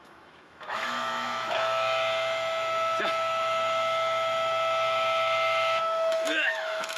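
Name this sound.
log splitter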